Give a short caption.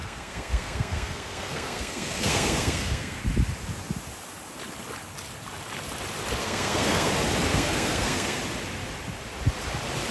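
Small waves lapping and washing up a sandy shore.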